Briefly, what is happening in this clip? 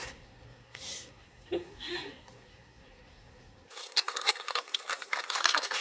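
Light rustling, tapping and clicking of small objects being handled, made up of several short spliced-together clips.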